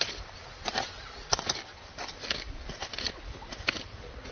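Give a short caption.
Hand hoes chopping into loose soil.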